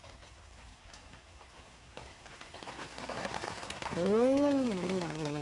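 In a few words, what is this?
rain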